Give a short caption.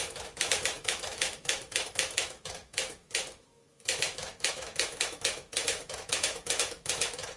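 A 1951 Smith-Corona Silent manual typewriter being typed on: quick runs of keystrokes broken by short pauses.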